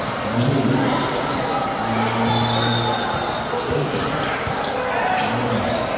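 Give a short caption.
A 3x3 basketball game in play: the ball bouncing on the hard court and players' sneakers squeaking, over voices of players and onlookers.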